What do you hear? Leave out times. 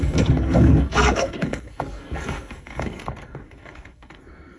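A bifold closet door is opened with a few knocks and thumps, among footsteps on a hardwood floor.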